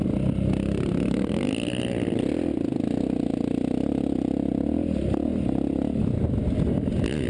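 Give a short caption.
Dirt bike's single-cylinder four-stroke engine running hard on a dirt track, the revs rising and falling repeatedly as the rider accelerates and backs off.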